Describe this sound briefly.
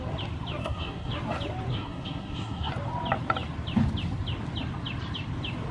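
Chickens.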